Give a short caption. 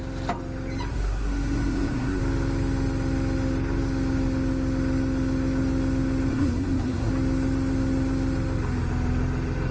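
Tow truck's engine idling steadily close by, a constant low rumble with a steady hum whose pitch shifts slightly a few times.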